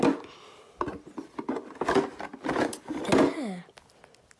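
A child's voice making short untranscribed vocal sounds and quiet words in a small room, the last one sliding down in pitch about three and a half seconds in, with a few light knocks of handling.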